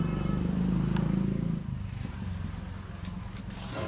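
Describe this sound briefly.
A motor vehicle's engine running steadily.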